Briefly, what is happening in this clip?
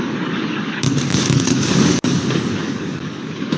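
Bomb explosions from air strikes.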